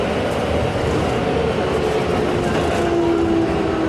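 Keikyu 1700 series train running, heard on board: steady wheel and rail rumble with the thin whine of its Toyo GTO-thyristor VVVF inverter and traction motors, the tones drifting slowly down in pitch.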